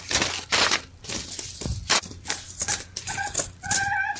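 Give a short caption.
Paper seed packets being handled and shuffled, rustling and crinkling in short sharp bursts.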